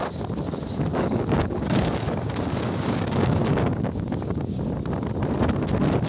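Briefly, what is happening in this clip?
Strong wind buffeting the microphone over rough, whitecapped sea.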